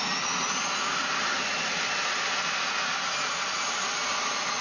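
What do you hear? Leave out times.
Pilatus PC-24's twin Williams FJ44-4A turbofans running as the jet taxis: a high whine over a steady rush.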